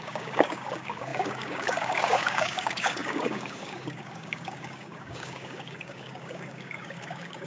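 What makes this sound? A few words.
stream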